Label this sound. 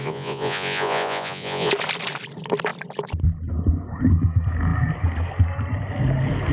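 water rush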